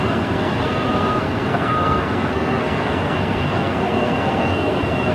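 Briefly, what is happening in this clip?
Steady jet aircraft noise at an airport, with a faint high steady whine.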